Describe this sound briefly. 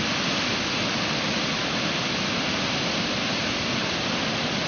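Water pouring over a concrete dam spillway and churning into the foamy pool below: a steady, unbroken rush.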